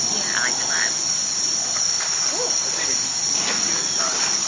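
Steady high-pitched insect chorus from crickets or similar summer insects, holding one even pitch throughout.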